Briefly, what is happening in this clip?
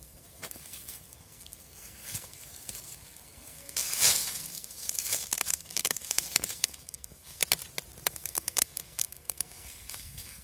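Dry sugarcane bagasse rustling and crunching in bursts as it is gathered up by hand and shoved into a furnace, with many sharp snaps and crackles throughout.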